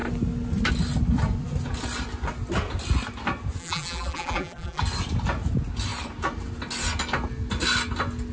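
Hand tools working bolts on the bare steel frame of a John Deere Gator XUV 550: irregular metallic clicks and clinks from a wrench and ratchet, with a faint steady hum behind.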